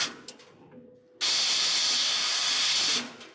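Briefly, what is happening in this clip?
Gas jet hissing from the cutting-head nozzle of a 150 W CO2 laser cutter as it cuts thin sheet metal.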